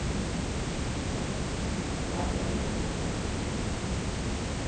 211005 PanormosBeach RoomtoneMorning F
Room sound of a hotel room on a quiet morning at Panormos Beach on the Greek island of Mykonos. The refrigerator and water system can be heard, as well as occasional activity of people outside as well as the seashore in the background.
These are the FRONT channels of a 4ch surround recording.
Recording conducted with a Zoom H2n.